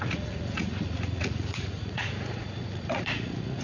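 Open wood fire crackling, with about a dozen sharp pops at irregular intervals.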